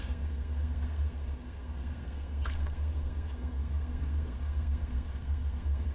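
Steady low rumble from large pots of ramen boiling on portable gas burners. A metal ladle clinks against a pot about two and a half seconds in and again near the end, with a brief hiss at the start.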